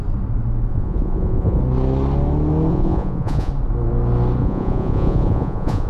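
Ford Focus RS Mk3's turbocharged 2.3-litre four-cylinder through a valved Scorpion cat-back exhaust, heard from the cabin with the windows partly down: the engine note rises twice under acceleration, with a short sharp crack from the exhaust as each pull ends.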